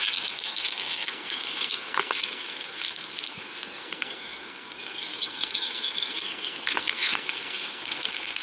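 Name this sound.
plastic handling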